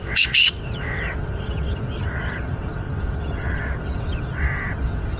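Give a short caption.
Black francolin calling.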